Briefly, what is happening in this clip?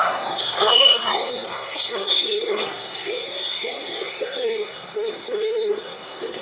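Dawn chorus: many songbirds singing over one another.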